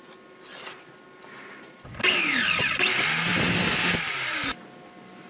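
Electric miter saw running, its motor and blade whining as the pitch climbs and falls again, for about two and a half seconds from about two seconds in, then stopping abruptly.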